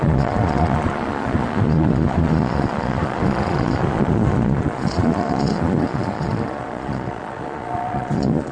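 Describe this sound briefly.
A Canadian Pacific freight train rolling away into the distance with a steady rumble and wind on the microphone.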